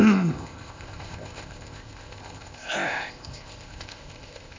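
Boat engine idling steadily. Two brief louder sounds break in: one about a quarter second in that falls in pitch, and another about three seconds in.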